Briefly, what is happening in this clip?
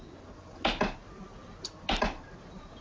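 Computer mouse clicking: a single click.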